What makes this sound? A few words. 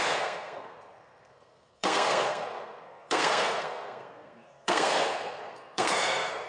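pistol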